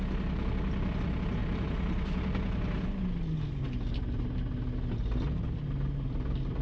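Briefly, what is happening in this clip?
Valmet 602 tractor's engine running, its revs dropping and picking up again several times.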